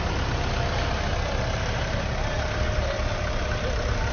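Mahindra 575 DI tractor's diesel engine idling steadily.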